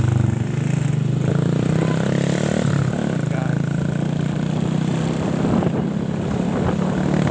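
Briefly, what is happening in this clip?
Motorcycle engine running steadily while the bike rides along a road, heard from on the motorcycle.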